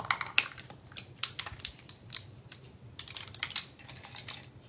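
A handful of paintbrushes clicking and rattling together as they are picked up and sorted: irregular light clicks and taps in short clusters.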